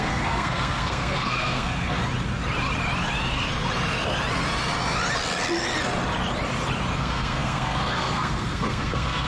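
Several radio-controlled off-road race cars running around a dirt track, their motors whining up and down in pitch as they accelerate and brake through the corners, briefly louder about halfway through.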